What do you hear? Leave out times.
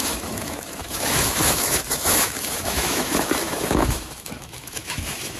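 Heavy plastic wrapping film crinkling and rustling as it is pulled back and folded open by hand inside a cardboard box.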